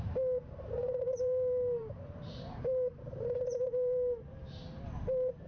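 White (albino) puter dove cooing repeatedly, about three phrases: each a short coo followed by a longer, wavering coo that ends on a held note.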